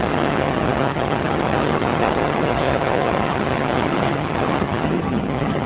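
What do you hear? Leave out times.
Steady rushing of wind on the microphone mixed with harbour water washing.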